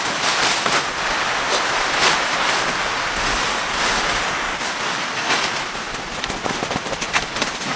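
Steady rain on a tent roof, with rustling nylon fabric and scattered light clicks and taps as a small cot tent is unfolded and set up on a camping cot.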